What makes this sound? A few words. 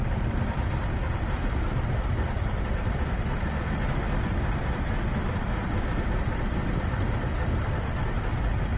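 motorcycle engine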